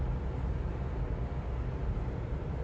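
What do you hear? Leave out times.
Proton X70's road and engine noise heard inside the cabin while cruising through a road tunnel: a steady low rumble.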